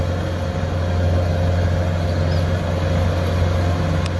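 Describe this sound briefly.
Crawler-tracked rice combine harvester running steadily with a low drone, growing louder as it comes closer.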